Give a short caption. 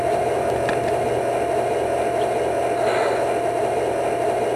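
Steady diesel idle from the MTH Proto-Sound 2 sound board in a model locomotive, played through the model's small speaker: a constant hum with one steady drone that does not change.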